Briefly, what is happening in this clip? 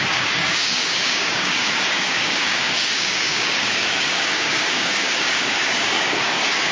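Roofing-sheet roll-forming machine running, a steady mechanical din with clattering as the steel sheet feeds through the forming rollers.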